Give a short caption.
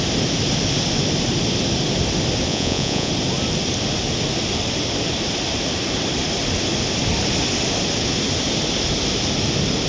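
Ocean surf washing onto a sandy beach: a steady, even rush of breaking waves with no single crash standing out.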